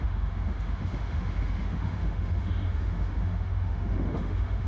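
MBTA commuter rail bilevel passenger coaches rolling past along the platform: a steady low rumble.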